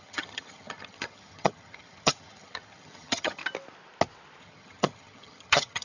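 Firewood being chopped and handled: sharp wooden knocks at irregular intervals, some single and loud, others in quick clattering clusters.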